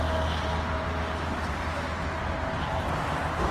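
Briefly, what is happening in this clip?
Road traffic moving through an intersection: cars and heavy diesel trucks driving by under a steady low engine hum.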